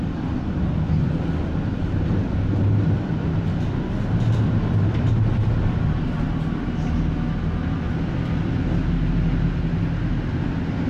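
1988 Konstal 105Na tram running, heard from inside the car: a steady low rumble of wheels on rails and running gear, with a few light clicks about halfway through.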